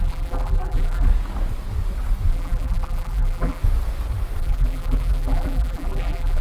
berlin, schwarzer kanal, inside - berlin, schwarzer kanal, inside